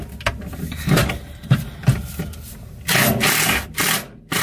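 Cordless drill run in three short bursts near the end, the first the longest, driving screws to fasten a steel load-center box in place. Before them come a few knocks and clicks of handling the drill and box.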